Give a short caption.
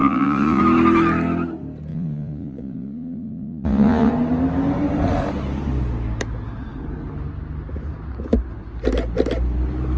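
A run of performance cars, among them a Shelby Mustang, an Audi R8 Spyder and a BMW M3, pulling away one after another.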